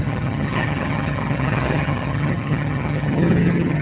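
Steady engine and road noise of a moving vehicle, with a low rumble that swells near the end.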